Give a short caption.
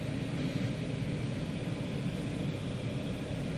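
Steady low rumble of background noise. A few faint clicks come through as two pistols are handled.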